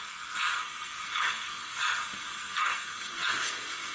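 Zimo sound decoders in Roco HO-scale BR52 steam locomotive models playing steam sound through their small loudspeakers: short hissing steam beats, a little under two a second, over a steady background hiss.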